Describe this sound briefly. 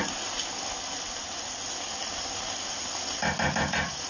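A wooden spatula stirring grated carrots in a non-stick karahi.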